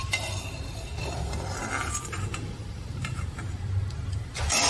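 Metal spoon moving through a kadhai of hot ghee, clinking against the pan with a few sharp clicks and a louder clatter about four and a half seconds in.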